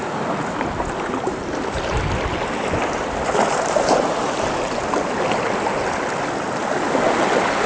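Steady rushing wash of sea surf at the water's edge, with faint trickling and splashing, broken by a brief dropout near the end.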